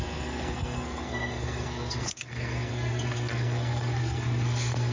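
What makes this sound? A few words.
garbage truck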